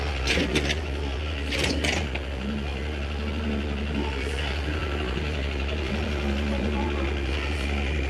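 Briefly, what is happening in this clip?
An engine runs steadily with a low hum, with voices in the background.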